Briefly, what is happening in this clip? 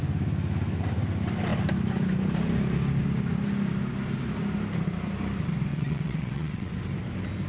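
A motor vehicle's engine running steadily close by, a low even hum that holds its pitch without revving.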